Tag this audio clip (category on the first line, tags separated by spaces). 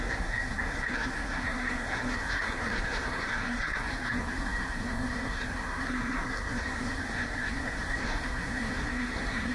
Soundscapes > Nature
soundscape Dendrophone field-recording sound-installation natural-soundscape raspberry-pi artistic-intervention phenological-recording nature weather-data alice-holt-forest modified-soundscape data-to-sound